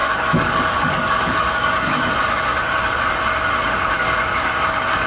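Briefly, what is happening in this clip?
Model diesel locomotives' onboard sound decoders playing a steady diesel engine sound through small speakers, with a few low knocks scattered through it.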